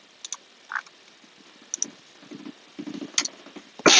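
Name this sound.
computer mouse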